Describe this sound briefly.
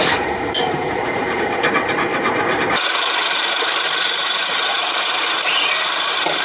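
A steel caliper scrapes across a knife blade with a few sharp clicks as the blade is marked.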